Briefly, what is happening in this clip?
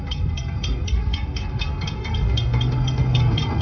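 Railroad grade-crossing warning bell ringing in quick, evenly spaced strokes while the crossing gates rise after the train has passed.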